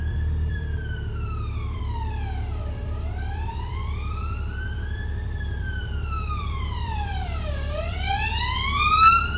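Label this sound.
siren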